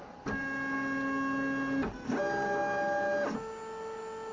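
3D printer's stepper motors whining at steady pitches as a print starts. There are three moves, each at its own pitch: the first begins about half a second in, the second follows after a short gap, and a quieter, lower tone holds near the end.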